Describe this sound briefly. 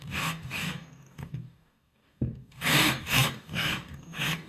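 Cordless drill-driver running in short bursts as it drives screws down through sealant into a caravan wall panel, in two runs with a brief pause between them.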